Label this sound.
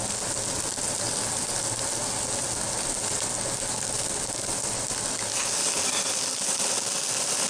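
sizzling meat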